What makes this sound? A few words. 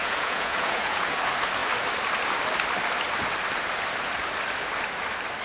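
crowd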